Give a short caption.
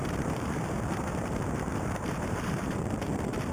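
Wind rushing over an exterior camera's microphone as a Mitsubishi Lancer Evo III rally car drives at speed on a gravel stage, its engine and the tyres on the gravel blended into a steady dense roar.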